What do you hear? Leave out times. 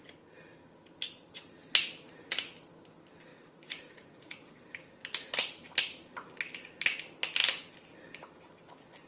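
Kitchen shears snipping through crab leg shells: an irregular string of sharp cracks and snips.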